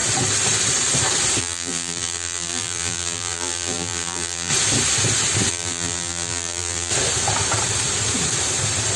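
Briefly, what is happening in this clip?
Sambal sizzling as it is sautéed in a little oil.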